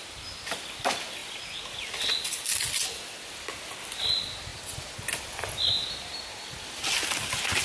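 Dry sticks and brush cracking and snapping in scattered clusters as dead branches are broken and pulled from a pile of deadfall, busiest near the end. Through it a bird repeats a short high chirp about every two seconds.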